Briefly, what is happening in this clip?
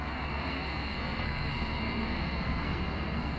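Steady low mechanical rumble and hum.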